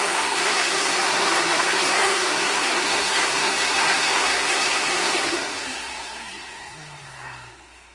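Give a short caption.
Small high-speed electric motor running steadily with a constant hum.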